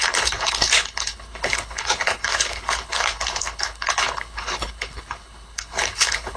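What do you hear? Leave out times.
Plastic food packets from a military ration being handled, crinkling and rustling in irregular bursts.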